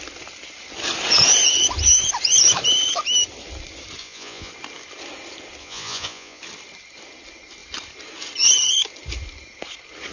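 A mouse caught in a wire spring trap squeaking in distress. There is a quick run of about five short, high squeaks about one and a half seconds in, a few more near the end, and rustling as it struggles in the trap.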